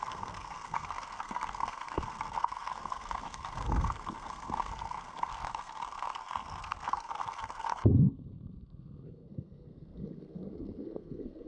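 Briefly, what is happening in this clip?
Underwater sound picked up by a diving camera: low rumbling water movement and handling knocks.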